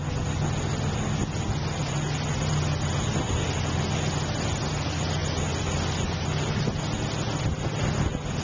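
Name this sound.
boat engine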